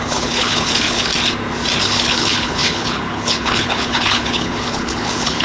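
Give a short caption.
A utensil scraping and clinking round a stainless steel mixing bowl as cobbler batter of flour, sugar and milk is stirred together, in quick irregular strokes. A faint steady hum runs underneath.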